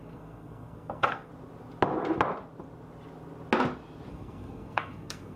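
Plastic mixer bowl and metal dough hook of a Bosch stand mixer knocking and clattering as the bowl of risen bread dough is lifted and handled: about six sharp knocks, two of them close together near the end.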